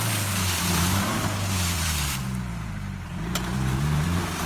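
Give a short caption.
Off-road 4x4's engine revving hard up and down again and again as its mud tyres churn through a deep mud rut, throwing mud.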